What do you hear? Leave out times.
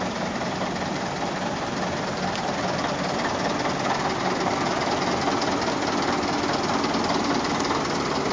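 Vintage Kaelble heavy tractor unit's diesel engine running as the truck drives slowly past close by, a steady heavy clatter.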